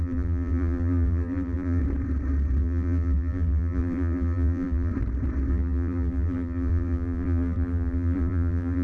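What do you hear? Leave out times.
Loud, steady wind rush buffeting the microphone of a bike-mounted GoPro on a road bike descending at speed, a heavy low rumble with road noise underneath.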